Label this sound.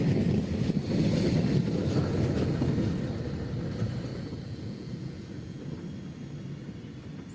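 tram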